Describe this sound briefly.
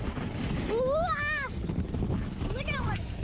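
Snow tube sliding down a packed snow run: a rough rumble of the tube on the snow.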